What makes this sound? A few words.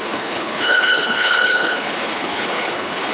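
train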